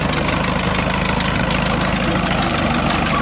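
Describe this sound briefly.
Caterpillar Twenty crawler tractor's four-cylinder engine running steadily as the tractor drives over dirt.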